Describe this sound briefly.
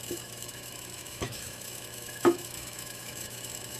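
A 20-ton Schwab clicker press's motor running with a steady hum, with a few light knocks as a steel die and leather are handled on its cutting board.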